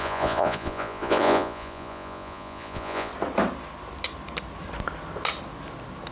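Handling sounds: several short rustles, the loudest about one and a half seconds in, and a few small clicks and taps as a pair of glasses is taken from its case.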